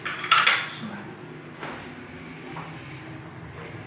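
A brief clatter of small hard objects knocking and clinking together about half a second in, followed by two faint single clicks.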